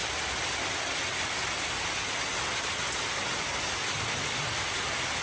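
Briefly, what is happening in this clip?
Steady, even hiss with a low rumble underneath, holding unchanged throughout.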